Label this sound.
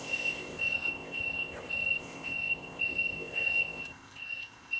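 forklift beeper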